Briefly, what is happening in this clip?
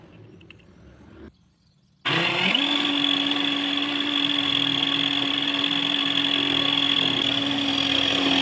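Small motor-driven lathe spinning a plastic disc in a drill chuck while a cutting tool shaves it: a steady high motor whine over a scraping hiss.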